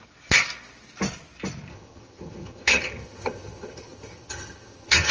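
Hand wire cutters snipping through galvanized chicken wire: three sharp snaps about two and a half seconds apart, with lighter clicks between them.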